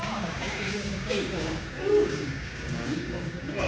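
Low, indistinct voices talking in the background, much quieter than the shouted coaching around them.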